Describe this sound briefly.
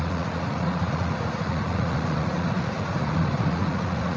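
Steady background rumble and hiss.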